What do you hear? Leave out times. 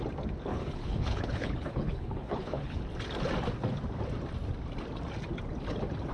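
Strong wind rumbling on the microphone of a small boat rocking in a choppy sea, with waves washing around the hull.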